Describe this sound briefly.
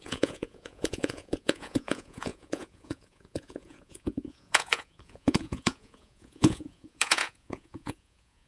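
Irregular metallic clinks and knocks of steel parts and tools being handled while a tractor's front wheel hub and bearing are worked on and cleaned, some strikes ringing briefly.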